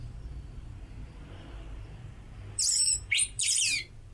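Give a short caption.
Orange-headed thrush singing.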